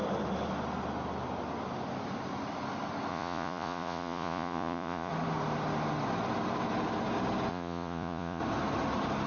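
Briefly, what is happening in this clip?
An old Mitsubishi Fuso truck's diesel engine runs hard as the loaded truck climbs a steep hill and passes close by, its pitch stepping up and down.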